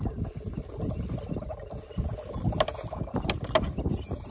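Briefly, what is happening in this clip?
Young African elephant drinking milk from a large plastic bottle gripped in her trunk: sucking and gulping.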